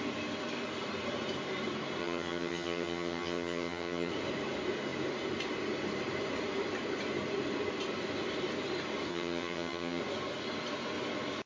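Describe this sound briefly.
Electric-motor-driven organic fertilizer granulating machinery running: a steady mechanical drone with a rattling clatter.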